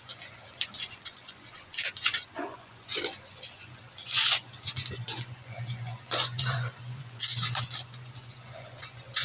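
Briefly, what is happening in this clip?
Garlic cloves being peeled by hand.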